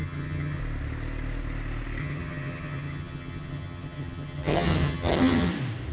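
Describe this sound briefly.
Suzuki GSX-R1000 inline-four motorcycle engine idling steadily.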